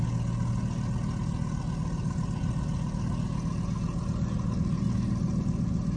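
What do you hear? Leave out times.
Lamborghini Huracán's V10 engine running steadily at low revs as the car creeps along at walking pace, a deep even drone.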